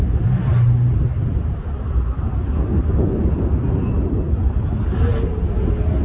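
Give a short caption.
Loud, steady outdoor rumble of road traffic mixed with wind buffeting the phone's microphone.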